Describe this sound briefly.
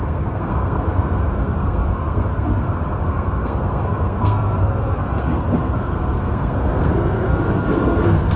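Sotetsu 12000 series electric train departing a station: steady rumble and running noise in the car.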